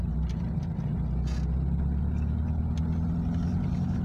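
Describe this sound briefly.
Car engine running while driving, heard from inside the cabin, its note climbing in stretches as the car gathers speed.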